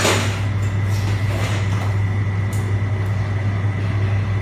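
A person sitting down at a table on a chair, with a short loud rustle and scrape at the start and a few softer rustles after it. Under it runs a steady low hum.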